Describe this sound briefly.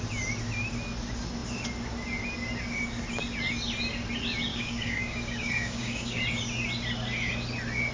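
Many small birds chirping, short overlapping calls running on without a break, over a steady low hum.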